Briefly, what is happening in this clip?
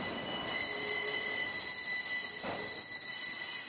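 Freight train of autorack cars rolling past, their steel wheels squealing in several steady high-pitched tones that come and go over the rumble of the cars.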